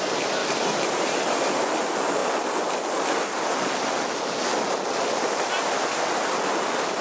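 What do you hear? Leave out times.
Onboard sound of the Olympia Looping steel roller coaster at speed: a steady loud rush of wind and wheels running on the steel track.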